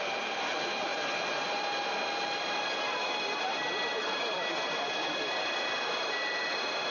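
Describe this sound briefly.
Electric motors of radio-controlled PistenBully snow-groomer models and their snow-blower attachment whining at several steady high pitches that shift now and then with the throttle, over a steady rushing noise and crowd murmur.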